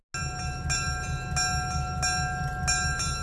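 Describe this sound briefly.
A diesel locomotive's bell rings steadily with evenly repeated strikes as the locomotive rolls slowly toward the listener.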